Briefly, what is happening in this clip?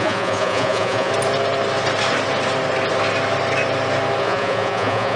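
Hitachi Kiesel KMC520 high-reach demolition excavator running steadily.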